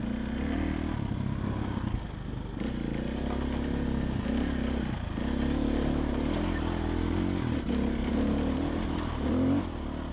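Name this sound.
dirt bike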